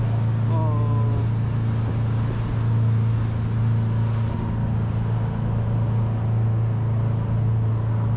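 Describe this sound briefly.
Motorboat engine running steadily at cruising speed, a constant low drone, over the rush of wind and water past the hull.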